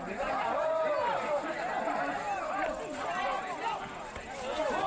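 Several people's voices talking over one another, a little louder near the end.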